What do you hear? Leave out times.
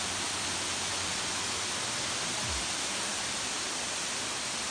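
Cascading waterfall pouring down tiers of rock: a steady rush of falling water.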